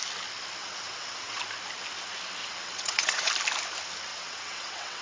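Shovel working wet sand in shallow lake water: a brief splashy, gritty scraping about two and a half seconds in, lasting about a second, over a faint steady hiss.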